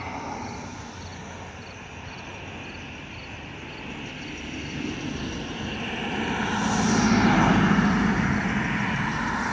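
Jet noise from a JetBlue Airbus A320-200's IAE V2500 turbofan engines as the airliner climbs out overhead, a steady rumble and hiss. It swells to its loudest about seven and a half seconds in, with a brief falling whine, then eases slightly.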